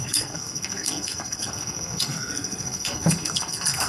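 Metal spoons clicking against ceramic plates and bowls while eating, the sharpest two clicks at the very start, with more scattered through. Under them runs a steady high-pitched pulsing trill.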